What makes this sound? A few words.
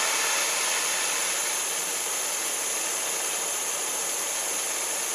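gas torch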